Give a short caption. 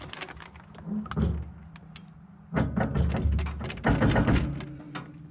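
Metal clicks, knocks and scraping as a PTO shaft's slip-clutch yoke is pushed and worked onto a rototiller's gearbox input shaft.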